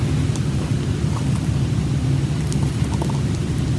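Steady low hum of room tone with a few faint, scattered small clicks and rustles: cord being handled and pulled through a hole in a cardboard craft piece.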